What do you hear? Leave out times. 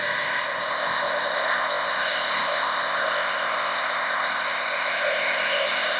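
Steady rushing noise from a vehicle with its engine running, played back through a phone's small, tinny speaker with no bass.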